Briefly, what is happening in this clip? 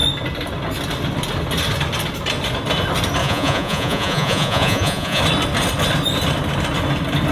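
Caterpillar 320E L tracked excavator travelling on its steel tracks over concrete: the track links clatter over the running diesel engine.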